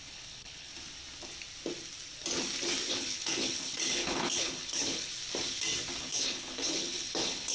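Garlic and greens sizzling in oil in a metal kadhai. About two and a half seconds in, a metal spatula starts stirring and tossing chopped amaranth greens, clicking and scraping against the pan over a louder sizzle.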